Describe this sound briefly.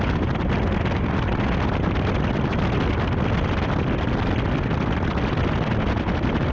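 Steady wind rush buffeting a camera mounted low on the outside of a Chevrolet Camaro 1LE beside its tyre, mixed with tyre and road noise as the car drives at speed.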